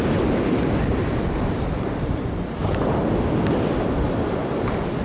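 Wind buffeting the microphone over a steady rush of waves breaking on a shingle beach.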